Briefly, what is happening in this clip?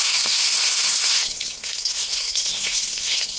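Hot oil sizzling in a steel kadhai as sliced masala ingredients fry, with a spatula stirring and scraping the pan.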